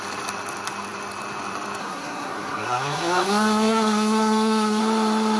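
Countertop blender motor running on a thick shake of ice and frozen banana; about two and a half seconds in its pitch rises and it runs louder and steady. The frozen banana has jammed and is not getting chopped, so the loud chopping sound is missing.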